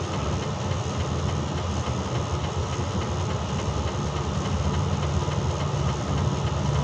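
Truck engine idling steadily, a constant low hum heard from inside the cab.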